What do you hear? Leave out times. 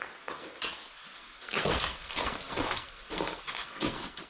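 A man panting hard in short, noisy breaths while scrambling up rock on hands and feet, mixed with scrapes and knocks of his gear.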